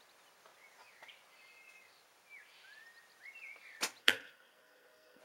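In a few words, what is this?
recurve bow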